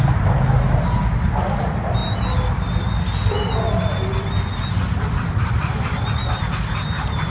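Dogs whining faintly in thin, wavering tones, twice, over a steady low hum.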